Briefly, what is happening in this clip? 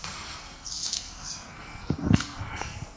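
Paper and book pages rustling as a Bible is leafed through to a passage.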